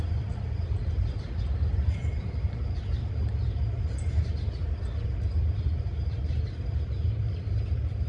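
Outdoor background: a steady low rumble with faint, short bird chirps now and then.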